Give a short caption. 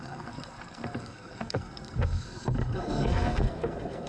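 Small waves slapping and sloshing against a camera held at the sea surface, with sharp splashes over a low rumble.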